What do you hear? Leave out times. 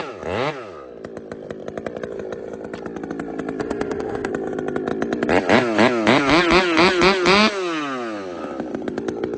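Two-stroke chainsaw fitted with an aftermarket performance muffler, running at full throttle in a cut, its pitch sagging under load.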